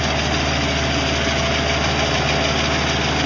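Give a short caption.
Tractor engine running steadily at a constant speed, with no change in pitch, as it powers a mounted brush trimmer.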